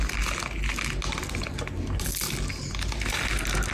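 Small resin diamond-painting drills rattling and clicking against a 3D-printed plastic tray as it is tilted and shaken to line them up in its rails: a faint, irregular scatter of quick ticks.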